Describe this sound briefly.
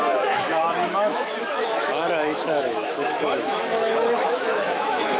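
Crowd chatter: many voices talking over one another in a steady babble, no single voice standing out.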